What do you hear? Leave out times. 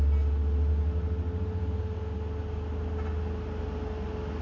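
Heavy diesel truck's engine running low and steady as it climbs.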